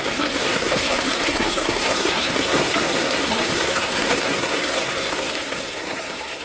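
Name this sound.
water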